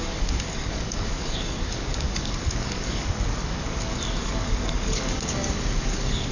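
Outdoor ambience with a low wind rumble on the microphone and a few light clicks from handling the kayak's sail mount fittings. A bird's short high chirp, falling in pitch, repeats about every second and a half.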